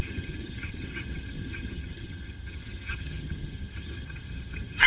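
Sled sliding down a snowy hill: a steady low scraping rumble with wind buffeting the microphone. Near the end a girl's loud, high-pitched scream starts, rising sharply in pitch and then held.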